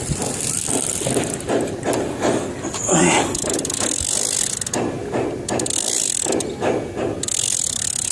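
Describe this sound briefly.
Fishing reel being cranked, its gears and clicker ticking in a steady rhythm.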